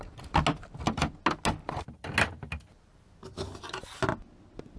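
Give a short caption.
LEGO Technic plastic parts clicking and snapping as they are assembled by hand: pins pushed into beams and sprocket wheels fitted, with many sharp clicks and small knocks.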